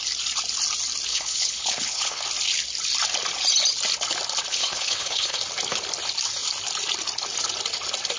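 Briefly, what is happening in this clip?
A knife snipping fresh greens against the thumb in short, crisp, scattered cuts.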